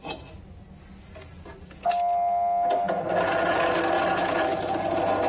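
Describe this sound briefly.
Metal knocks and clicks as a square metal tube is set in a drill press vise.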